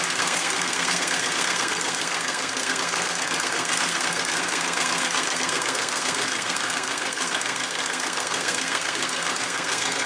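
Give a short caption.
Singer 66 treadle sewing machine running steadily, the needle stitching without a break while the quilt is guided by hand in free-motion quilting.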